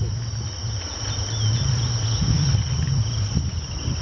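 Crickets and insects chirring steadily in the bush, with a deep low rumble that swells in the middle and fades near the end.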